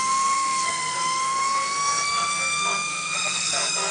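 Fire engine's siren heard from inside the cab: one high, steady tone that climbs slightly in pitch, with radio voices breaking in from about halfway through.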